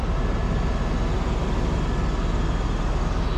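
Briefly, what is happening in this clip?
A vehicle running steadily and loudly, with a deep low rumble and an even rushing noise above it.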